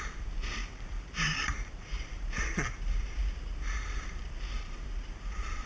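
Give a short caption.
Mountain bike riding a gravel forest singletrack: a steady low rumble of tyres and wind on the camera mic.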